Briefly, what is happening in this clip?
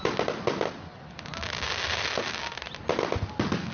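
Fireworks and firecrackers going off.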